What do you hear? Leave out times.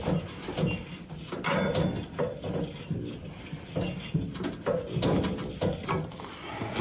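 Scattered knocks and clunks from hands-on work at a portable band sawmill whose engine is not running.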